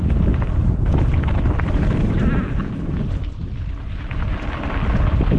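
Wind buffeting a GoPro's microphone during a fast mountain-bike descent of a dirt single-track trail, over the rumble of the tyres and the knocks and rattles of the bike on rough ground. It eases for a moment about halfway, then picks up again.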